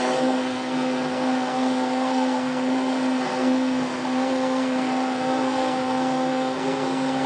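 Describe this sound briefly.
High-speed countertop blender running steadily, a loud even whirring hum, blending a watery soup base of water, arrowroot and seasonings.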